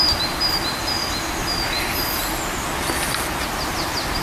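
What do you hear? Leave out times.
Small songbirds singing.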